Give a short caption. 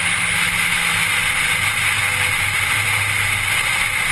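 Car engine and tyre/road noise heard from inside the cabin while driving.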